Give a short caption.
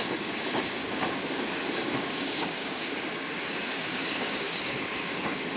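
Passenger train hauled by a PKP Intercity electric locomotive rolling past on the track, its wheels clicking over the rail joints. The noise fades gradually as the train draws away.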